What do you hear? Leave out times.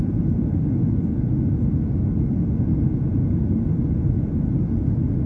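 Steady low roar of a jet airliner's engines and airflow heard from inside the passenger cabin on approach to landing, with faint steady whining tones above it.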